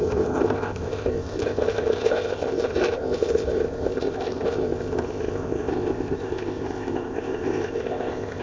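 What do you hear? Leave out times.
Hot water pouring in a thin stream into a glass French press onto coarse coffee grounds, a steady splashing trickle, wetting the grounds so they bloom.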